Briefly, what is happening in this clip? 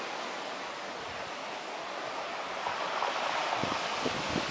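Sea surf breaking and washing on the rocks at the foot of a cliff, a steady rush.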